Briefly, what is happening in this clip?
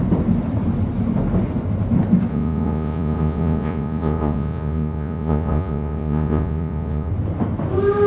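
HSB metre-gauge steam train running, with a steady rumble and wheel noise.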